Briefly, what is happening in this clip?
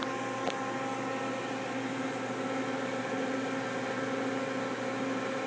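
Powered-up 1997 Mazak QT-20 CNC lathe humming steadily at standstill, its electrical cabinet cooling fans running, with several steady tones in the hum.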